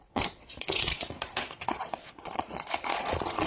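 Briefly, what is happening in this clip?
A small cardboard toy-car box being opened and the crinkly plastic bag around the die-cast car rustling as it is pulled out.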